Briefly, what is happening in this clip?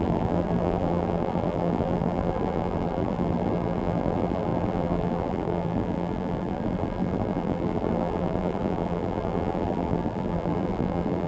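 Polaris two-stroke snowmobile running at steady trail speed, its engine tone and track noise loud and even.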